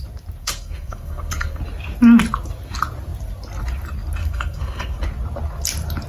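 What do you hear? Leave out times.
Close-up chewing and biting of chicken feet cooked in coconut milk, eaten by hand, with scattered wet smacks and small clicks.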